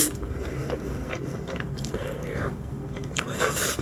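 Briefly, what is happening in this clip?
A person chewing cream udon with flying fish roe, the small roe beads popping.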